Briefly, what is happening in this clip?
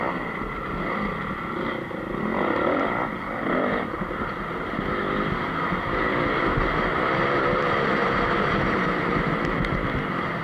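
2014 Honda CRF250 single-cylinder four-stroke motocross engine, heard up close from on board, revving up and down as the rider opens and closes the throttle through the track's turns.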